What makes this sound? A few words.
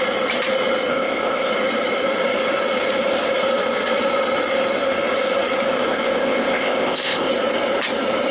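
oil burner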